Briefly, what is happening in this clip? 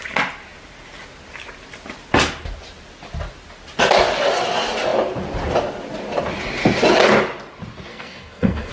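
A plastic water bottle crackling and crinkling in hands.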